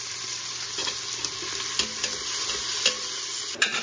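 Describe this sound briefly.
Chopped onions sizzling in hot oil for a tadka, a steady hiss.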